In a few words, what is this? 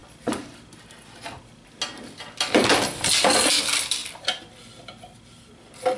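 chain and pipe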